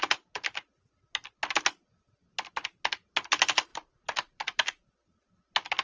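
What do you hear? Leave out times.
Typing on a computer keyboard: fast runs of keystrokes broken by short pauses.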